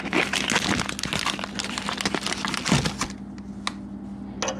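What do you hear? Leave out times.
Plastic wrapping on dry fuel tablets crinkling and tearing in irregular bursts as it is unwrapped.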